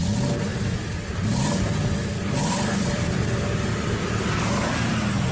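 Ford F-350's engine revved four times, the pitch rising and falling on each, through new headers and a dual-inlet semi-truck muffler, heard close under the truck.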